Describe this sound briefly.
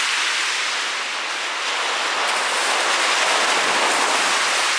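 Lake surf breaking and washing up on a sandy beach in a strong wind.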